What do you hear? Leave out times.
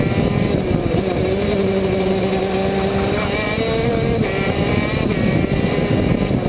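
KZ2 shifter kart's 125 cc two-stroke engine at racing speed, its revs climbing and dropping over and over as the driver works through the gears and brakes for corners.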